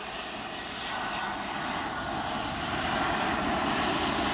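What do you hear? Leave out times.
Twin-engine jet airliner landing and rolling out along the runway.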